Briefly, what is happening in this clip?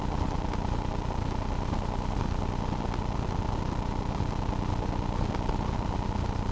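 Steady low droning rumble with a constant hum and no distinct events: the ambient sound of a slow-motion recording, stretched into an even drone.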